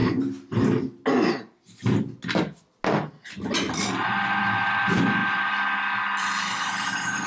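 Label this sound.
bench grinder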